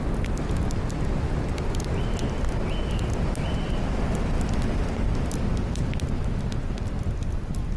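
Wood campfire burning, with irregular sharp crackles and pops from the burning branches over a steady low rushing noise.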